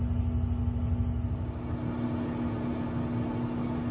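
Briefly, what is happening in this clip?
Oven-style air fryer running at 180 °C.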